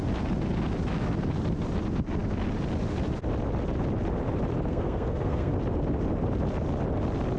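Steady road and wind noise from a moving car, with wind rumbling on the microphone.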